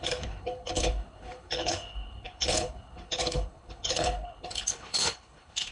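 Ratchet socket wrench clicking as the new rear sprocket's bolts are snugged down by hand, a series of separate short metallic clicks about twice a second, the loudest about five seconds in.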